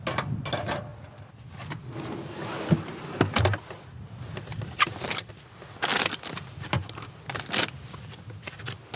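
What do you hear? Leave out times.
Kitchen handling at a camper van's rear galley: a string of clicks, knocks and clinks as cookware is handled and a fridge drawer of food is opened and rummaged.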